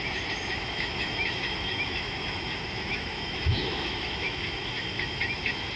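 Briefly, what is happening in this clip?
Evening chorus of calling insects.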